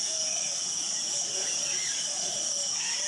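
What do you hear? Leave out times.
Natural grassland ambience.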